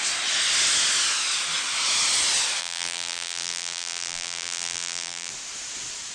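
Steam locomotive No. 6990 venting steam: a loud, steady hiss that fades over the last couple of seconds.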